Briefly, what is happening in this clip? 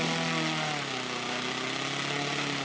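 Propeller-driven model aircraft engine with opposed finned cylinders running steadily on a test stand, firing in a rapid, even chatter.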